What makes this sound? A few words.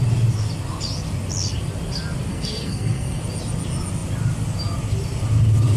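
vehicle engine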